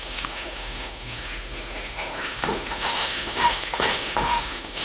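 Crumbled chorizo sizzling in a frying pan, with a spatula scraping and stirring it, the scrapes louder about three and four seconds in.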